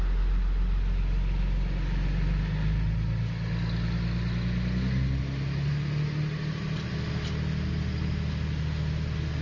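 Diesel engine of a Hino 500 truck running steadily at close range as the truck crawls past, its note shifting slightly about halfway.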